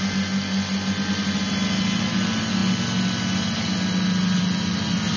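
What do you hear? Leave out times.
RC car's motor and drivetrain whining at a steady high pitch as the wheels spin in place on a board in a burnout.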